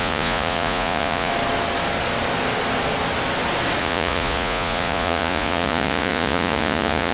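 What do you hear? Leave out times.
Steady fan-like rushing noise with a faint low hum, even throughout.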